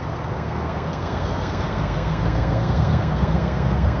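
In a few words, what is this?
locomotive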